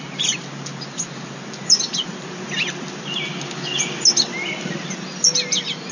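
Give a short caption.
Small songbirds calling around a seed feeder: many short, high chirps and chip notes scattered throughout, over a low, steady background noise.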